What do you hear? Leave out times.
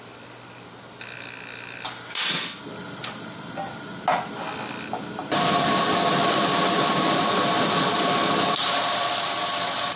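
Mirin and sake boiling in an aluminium saucepan on a portable gas stove.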